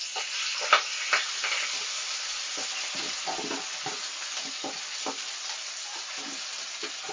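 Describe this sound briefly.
Chopped peppers and onion hitting hot oil in a Jamaican Dutch pot and frying.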